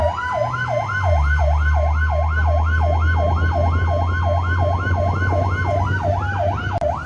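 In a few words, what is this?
siren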